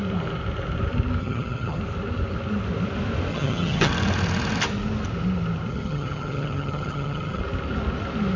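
Jack industrial button-sewing machine, its motor humming steadily, with one short burst of rapid stitching about three and a half seconds in, lasting under a second, as it runs a cycle to sew on a button.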